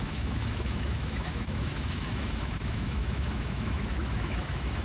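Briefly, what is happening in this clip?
Steady wind buffeting the microphone: an even low rumble under a broad hiss.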